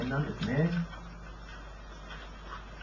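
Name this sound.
man's voice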